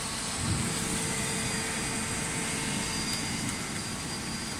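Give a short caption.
Heavy truck carrying a waste container driving off on a wet road, with steady engine and tyre noise. One sharp thump sounds late on.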